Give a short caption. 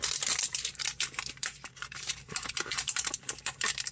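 Cellophane wrapper around a stack of trading cards crinkling and tearing as it is pulled open by hand, in bursts with a few sharp clicks.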